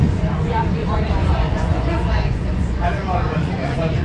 Soundscapes > Urban
TTC Subway Line 1 Ambience - Museum to Union
TTC Subway train ride from Museum to Union. Ambience, including next station announcements. Recorded with iPhone 14 Pro Max, on September 13 2025.
ambience, announcement, subway, toronto, transit, ttc, voices